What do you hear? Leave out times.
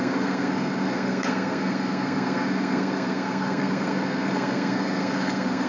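Steady mechanical hum of a BM18-2S diode laser hair removal machine's cooling system running.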